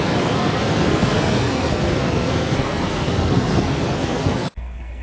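A steady, even, loud rushing noise that starts abruptly just after the start and cuts off suddenly about four seconds in.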